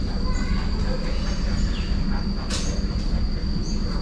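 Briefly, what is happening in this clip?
A steady, high, thin insect trill with a low background rumble.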